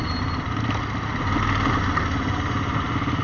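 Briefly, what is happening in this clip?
Motorcycle engine running steadily under way.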